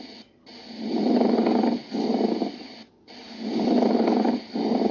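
Recorded pleural friction rub played as a stethoscope lung-sound sample: a rough rubbing noise on both breathing in and breathing out, over three breaths with a short pause after each. It is the sign of inflamed pleural surfaces rubbing against each other.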